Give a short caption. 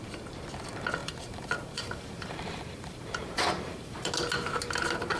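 Light metal clinks and clicks of a valve spring compressor being fitted onto a V8 cylinder head and tightened down with a ratchet wrench.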